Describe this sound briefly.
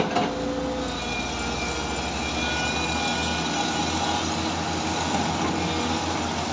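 Heavy diesel engines of a SANY SY205C excavator and a stuck 30-ton crane truck running steadily during a towing recovery.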